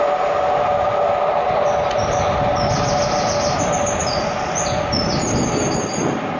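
Class 47 diesel locomotive approaching under power, its Sulzer engine giving a steady whine with a low rumble that grows from about two seconds in as the locomotive draws nearer.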